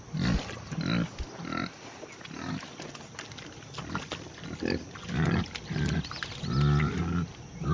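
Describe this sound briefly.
Kunekune pigs grunting.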